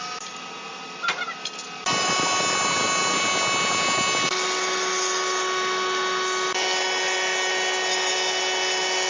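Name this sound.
table saw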